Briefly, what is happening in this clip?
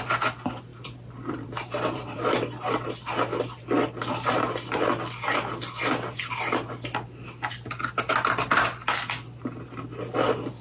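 Shaved ice packed onto a popsicle stick being bitten and chewed close to the microphone: loud, rapid crunching in irregular bursts.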